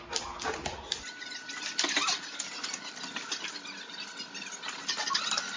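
A golden retriever's claws clicking on a wooden floor as it paces about, quickened because the footage is sped up, over a faint steady high hum.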